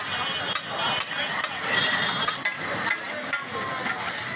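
Scattered metal clinks and scraping of cooking utensils against steel cookware, repeating irregularly.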